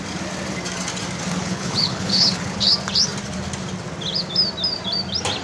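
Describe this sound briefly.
Caged lark singing.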